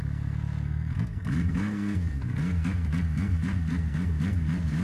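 Snowmobile engine running, steady at first, then from about a second in revved up and down over and over, about three times a second.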